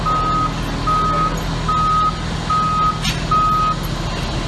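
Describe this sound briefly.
Backup alarm of a fire truck beeping steadily at an even pace while the truck reverses, over the low hum of its idling diesel engine.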